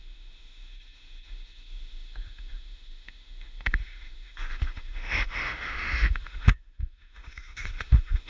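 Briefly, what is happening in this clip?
Steady rushing of a waterfall below.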